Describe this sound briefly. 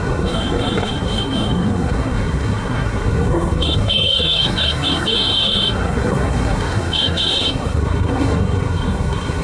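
Auto rickshaw engine running with road and traffic noise, heard from inside the moving rickshaw.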